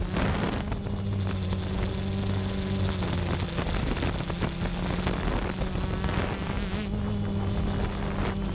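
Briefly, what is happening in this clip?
Motor and propeller of the aircraft carrying the camera, running steadily as it takes off and climbs: a steady drone with wind on the microphone.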